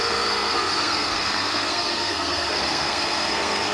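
Koblenz HL 145 V electric pressure washer (1400 PSI) running steadily, its motor and pump giving a steady whine with a hiss.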